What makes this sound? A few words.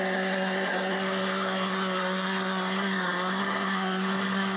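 snowmobile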